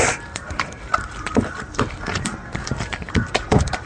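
Homemade slime being stretched and squeezed in the hands, giving irregular sharp pops and clicks, the loudest about two seconds in and another near the end, after a short rush of noise at the start.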